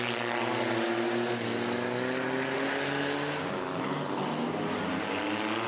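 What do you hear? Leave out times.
Several race car engines revving together, each one's pitch climbing and dropping again and again as the cars accelerate out of the turns and slow into them.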